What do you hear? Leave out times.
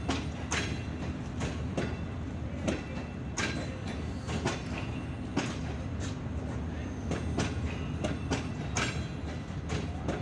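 Green Line Express passenger coaches rolling past on the rails.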